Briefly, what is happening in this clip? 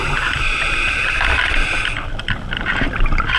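Underwater scuba breathing.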